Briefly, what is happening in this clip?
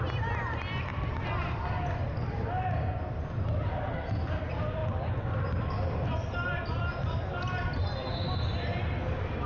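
Basketball game in an echoing gym: a ball bouncing on the hardwood floor among players' and spectators' shouts and chatter, with a few short high squeaks.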